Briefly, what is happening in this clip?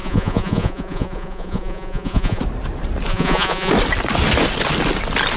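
Bharal hooves clattering on rock and scree as rams chase down a steep slope: a run of sharp knocks.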